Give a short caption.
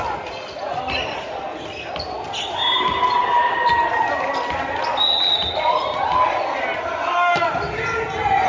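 Indoor volleyball rally in an echoing gymnasium: players and spectators shouting and calling over one another, with sharp thuds of the ball being struck.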